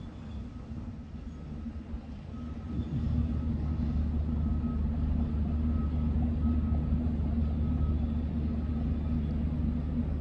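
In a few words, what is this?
diesel engine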